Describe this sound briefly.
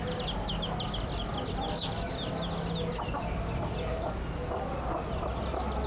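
A chicken clucking faintly, with runs of light taps as it pecks at its reflection on a parked car, over a rapid high chattering that comes and goes.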